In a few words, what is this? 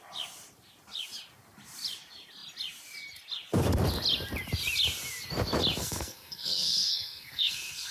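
bird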